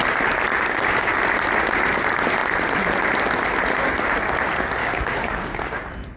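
Audience applauding, the clapping fading out about five and a half seconds in.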